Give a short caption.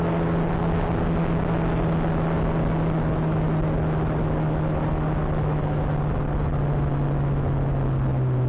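Sea Pro 9.9 two-stroke outboard motor running steadily at speed.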